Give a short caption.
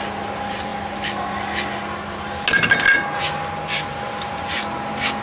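Hand tools clinking, scraping and knocking on metal during work on a refrigeration suction-line drier. Scattered sharp clicks run over a steady hum.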